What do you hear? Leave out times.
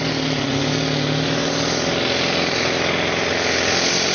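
Scania 142 pulling truck's diesel engine running at full throttle under heavy load as it drags a truck-pulling sled, a loud, steady engine note whose pitch holds fairly even.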